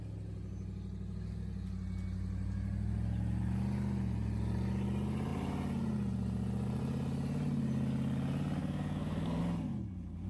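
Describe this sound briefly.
An off-road vehicle's engine revving up and down again and again as it crawls over rock ledges.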